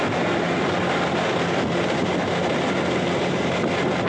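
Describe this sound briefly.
Motorcycle running steadily at cruising speed, with wind rushing over the microphone and the engine's steady hum underneath.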